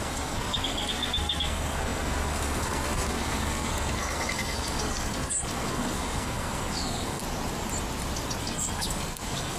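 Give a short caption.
Small songbirds chirping.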